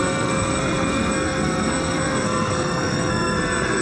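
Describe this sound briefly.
Electric motor and propeller of a radio-controlled glider running steadily, heard from a camera on board over a constant rush of air.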